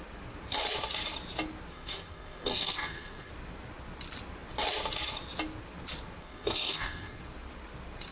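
Raw crab pieces dropped by hand into an aluminium kadai, their hard shells clattering against the metal pan. The biggest clatters come about every two seconds as each handful goes in, with lighter clicks between.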